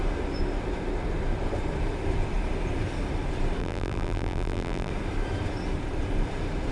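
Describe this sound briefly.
Passenger coach rolling slowly through a station: steady running noise of wheels on the rails and the coach's running gear, heard from inside at the window.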